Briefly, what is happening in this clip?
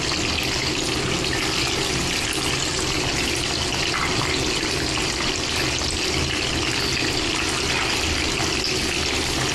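Small whole fish frying in oil in a pan: a steady sizzle with scattered small crackles and pops.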